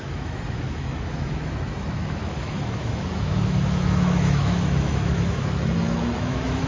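Steady city street noise with a motor vehicle's engine hum, its pitch rising toward the end.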